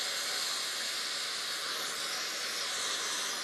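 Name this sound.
torch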